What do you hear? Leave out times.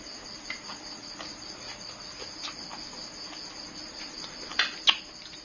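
Crickets trilling steadily in the background, with small clicks of chewing scattered through.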